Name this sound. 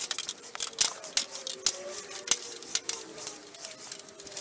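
sheet metal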